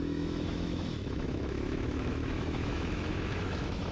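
Motorcycle engine running steadily while riding, with wind rushing over the microphone. The engine's hum is clearest in the first second, then wind and road noise take over.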